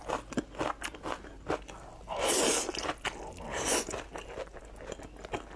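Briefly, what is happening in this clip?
Close-up eating sounds: wet chewing and mouth smacks on soft, saucy wide flat noodles and eggplant.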